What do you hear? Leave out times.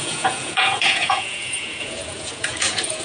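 Stainless steel cookware clinking and knocking as the tempering pan and spoon are handled over the rasam pot.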